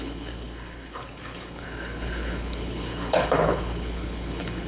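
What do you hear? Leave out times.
A ladle clinking and scraping against a stainless steel pot and a glass serving bowl while thick dal is scooped out, in three short clusters of knocks.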